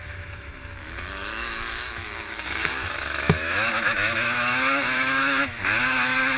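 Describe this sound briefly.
Twinshock motocross bike's engine heard from a camera mounted on the bike, revving up and down again and again as it is ridden hard.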